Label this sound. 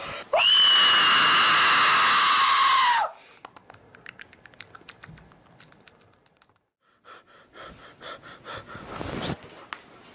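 scream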